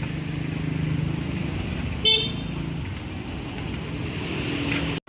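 Street traffic noise with a motor vehicle running, and a short vehicle horn toot a little over two seconds in.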